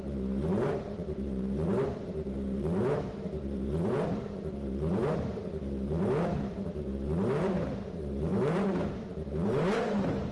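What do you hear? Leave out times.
Kawasaki Ninja ZX-25R's 250 cc inline-four engine idling fast just after starting.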